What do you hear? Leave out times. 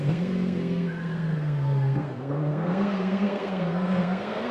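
BMW M3 E30 Group A rally car's four-cylinder engine driven hard on a stage, its pitch climbing and dropping again and again with gear changes and lifts.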